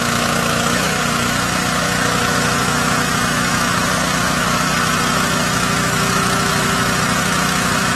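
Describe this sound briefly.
Small gas engine of a Champion log splitter running steadily at idle.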